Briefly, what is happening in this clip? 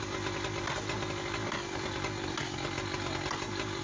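Gas chainsaw with a long bar cutting into a large tree trunk, running steadily for most of the time.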